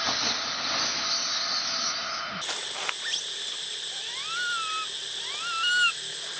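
Baby long-tailed macaque giving two high cries, each rising and then holding level, about four and five and a half seconds in, over steady insect noise. The cries are an infant begging for its mother's milk.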